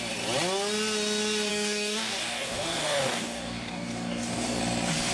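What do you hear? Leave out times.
Chainsaw cutting through a tree trunk, its engine pitch rising and falling as the chain loads and frees in the wood.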